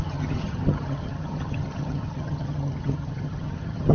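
Low, steady rumble of a motorboat under way at low speed, with wind thumping on the microphone about a second in and twice near the end.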